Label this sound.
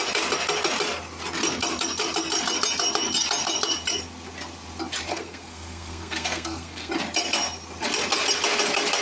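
hydraulic breaker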